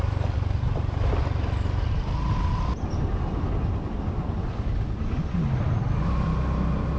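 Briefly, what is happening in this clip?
A vehicle driving along a road: a steady low engine and road rumble.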